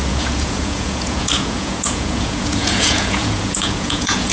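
Light, scattered clicks and taps of a plastic cup and mixing stick being handled as catalyst is added to polyester resin, two single clicks early and a quicker run of them near the end.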